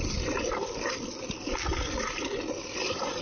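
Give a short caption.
Streams of milk squirting from a cow's teats into a container as the cow is milked by hand.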